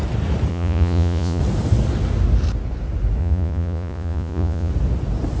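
Low, steady rumble of wind in a film's ambient sound, with the higher hiss above it falling away about two and a half seconds in.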